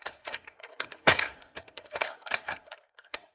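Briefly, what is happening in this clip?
Toy ball claw machine being played by hand: a fast, irregular clatter of plastic clicks and knocks from its buttons, claw mechanism and balls.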